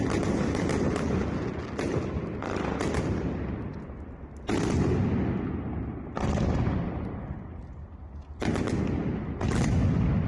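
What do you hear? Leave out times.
Aerial fireworks launching and bursting overhead in a rapid, continuous crackle of shots.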